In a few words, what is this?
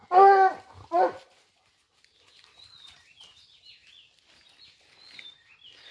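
dog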